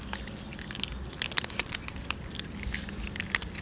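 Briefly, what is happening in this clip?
Cats crunching dry kibble: a dense, irregular crackle of small bites and chews.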